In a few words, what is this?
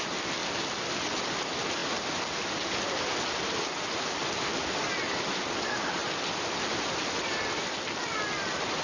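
rain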